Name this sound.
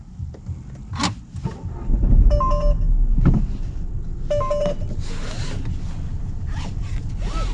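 car engine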